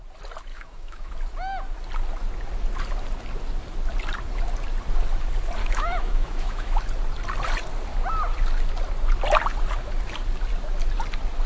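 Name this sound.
water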